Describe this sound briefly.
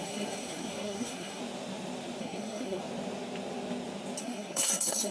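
A steady mechanical hum runs throughout.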